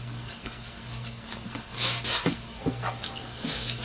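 Mouth chewing a seedless grape with the lips closed: a short wet smack about halfway through, then a few soft clicks about half a second apart. A low hum pulses on and off underneath.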